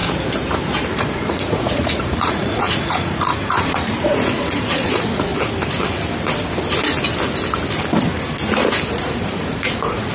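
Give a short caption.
Close-up chewing and mouth sounds of a person eating rice and vegetable curries by hand. There are irregular wet smacks and sharp clicks, with a few louder ones now and then.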